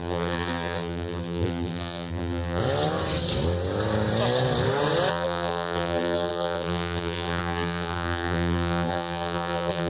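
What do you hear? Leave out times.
Several old race cars' engines revving hard on a dirt track, their pitch rising and falling again and again as the drivers work through the gears and corners.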